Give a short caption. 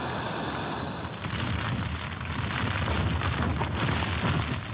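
Wind gusting and buffeting against a tent, with the steady hiss of a canister gas stove burning under a pot.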